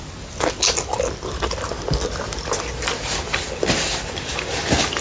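A person biting and chewing a slice of pizza close to the microphone. The sound is faint, with irregular small crunches and mouth clicks.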